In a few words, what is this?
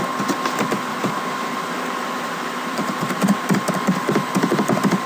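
keyboard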